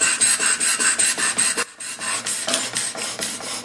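Chisel in a General sharpening jig being stroked back and forth on a coarse DMT diamond stone: rapid, even scraping strokes of steel on diamond plate. A sharp click comes a little under two seconds in, after which the strokes go on more quietly.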